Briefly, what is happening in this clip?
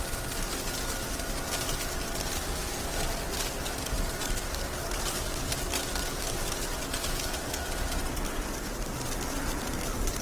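Wind buffeting the microphone: a steady, rumbling rush, heaviest in the low end, with faint thin steady tones running through it.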